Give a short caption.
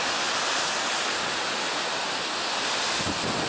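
Heavy storm surf breaking and churning against a rocky shore, with strong wind buffeting the microphone.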